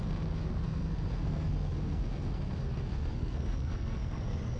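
Steady rush and buffeting of wind on the microphone of a bass boat running at speed, over the drone of its Mercury outboard motor.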